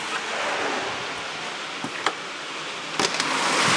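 Heavy rain pouring down, a steady hiss that grows louder about three seconds in, with a few sharp ticks.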